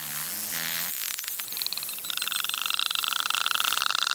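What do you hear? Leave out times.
Beluga whale calls.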